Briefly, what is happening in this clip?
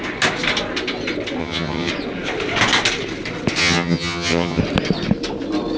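Many caged tumbler pigeons cooing continuously, overlapping one another, with scattered sharp clicks and knocks.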